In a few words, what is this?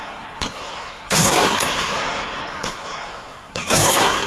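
rifle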